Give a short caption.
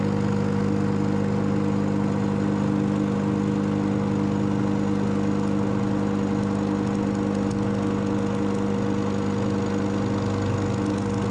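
Lucas model 41 horizontal boring mill running steadily, its spindle-mounted cutter milling the edge of a plywood disc: a constant machine hum under the noise of wood being cut.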